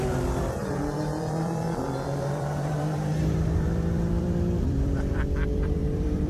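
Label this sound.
car engine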